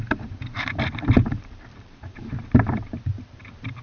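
Irregular knocks, thuds and rustling from hands and gear on a kayak while a freshly caught plaice is unhooked. Two heavier thuds come about one and a half seconds in and near three seconds.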